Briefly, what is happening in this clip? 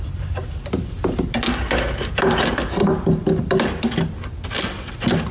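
Irregular light clicks and knocks of snowmobile steering parts being handled and fitted, as the anti-slop steering post bushing is pressed on and the steering shaft is set into the crossbar.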